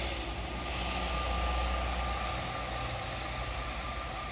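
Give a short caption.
Fast brown floodwater rushing through a walled river channel.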